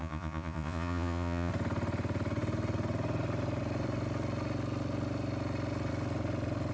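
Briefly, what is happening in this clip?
ATV engine being started.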